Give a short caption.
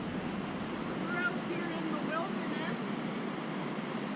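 Water sloshing and gurgling around a half-submerged action camera.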